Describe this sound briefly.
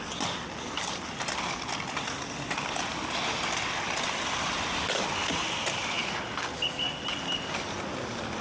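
Quad roller skate wheels rolling on pavement over a steady hum of road traffic, broken by several sharp clacks of the skates striking concrete ledges.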